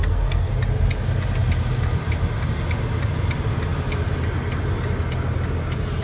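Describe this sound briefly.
Semi truck's diesel engine idling with a steady low hum.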